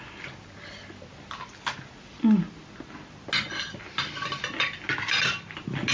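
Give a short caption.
Metal forks, spoons and knives clinking and scraping on ceramic dinner plates as two people eat, in irregular quick clicks that bunch into busier stretches.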